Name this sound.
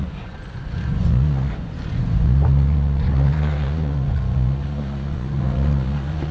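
jeep engine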